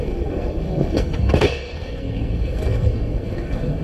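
Skateboard wheels rolling over stone paving, then a loud double clack about one and a half seconds in as the board hits the ground off a three-stair set.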